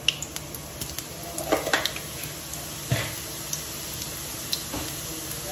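Cumin seeds frying in hot ghee in a steel kadhai: a faint steady sizzle with a few small sharp pops scattered through it.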